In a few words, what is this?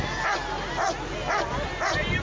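dog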